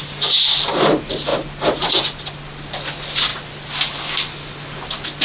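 Light, scattered rubs and soft taps of a thin plywood garboard plank being shifted and settled against the wooden stations of a boat-building mold, with a sharper knock near the end. A faint steady low hum runs underneath.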